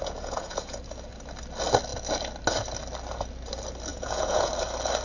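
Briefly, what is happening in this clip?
Plastic packaging of a small diamond painting kit crinkling and rustling as it is handled.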